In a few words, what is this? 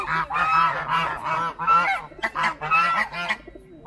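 goose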